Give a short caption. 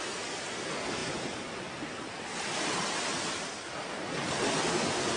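Sea surf breaking on a shore.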